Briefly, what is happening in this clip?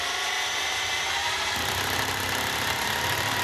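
Makita SDS hammer drill with a 10 mm bit, set to hammer action, drilling a fixing hole into the wall for a wall plug.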